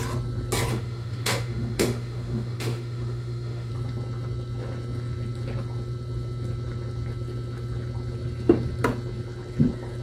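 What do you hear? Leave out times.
Metal spoon clinking and scraping against a metal pan of simmering stew as it is stirred.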